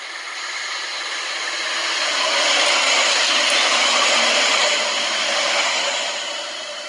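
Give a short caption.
Sheffield Supertram tram approaching and passing on its rails.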